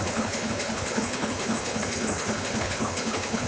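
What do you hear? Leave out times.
Wisconsin TRA10D single-cylinder engine of a Bolens 1050 garden tractor running steadily with an even, rapid beat.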